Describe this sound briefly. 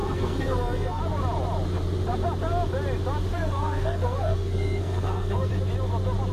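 Truck engine running at a steady low hum.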